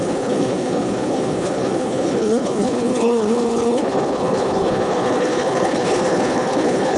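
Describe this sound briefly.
Farm tractor engine running steadily with a front loader.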